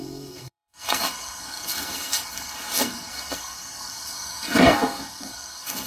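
Handling knocks from baking thin flatbread: a few light taps, then one sharp clack about four and a half seconds in, as the wooden bread stick and sheets of bread meet the metal tray and saj griddle.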